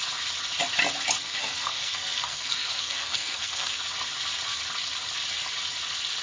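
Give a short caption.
Frying sizzle in a wok over a wood fire.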